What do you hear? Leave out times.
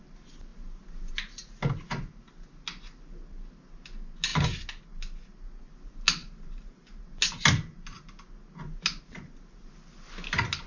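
Irregular clicks, snaps and knocks from a plastic power switch being pushed and wiggled out through the hole in its metal mounting bracket, its spring tabs squeezed in; the switch resists and comes out only with some working.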